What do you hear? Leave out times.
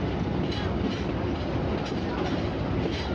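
Train in motion heard from the first car behind a GE 80-ton center-cab diesel switcher: a steady rumble with the clickety-clack of wheels over the rails. The locomotive is working on only one of its two Cummins diesel engines, the other having failed.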